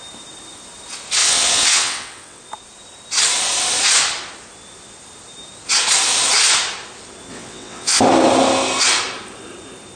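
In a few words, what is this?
air gun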